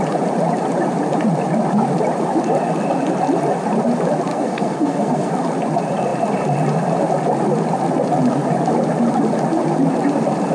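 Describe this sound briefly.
Steady, muffled underwater ambience, a dense grainy hiss.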